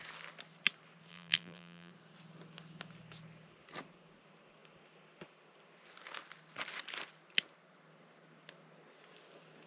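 A cricket chirping steadily, about two short chirps a second, over sharp pops and cracks from a small wood campfire. Some rustling about six and a half seconds in as sticks are handled on the fire.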